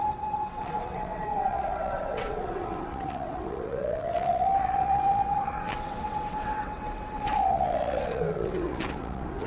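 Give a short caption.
A siren wailing in slow cycles.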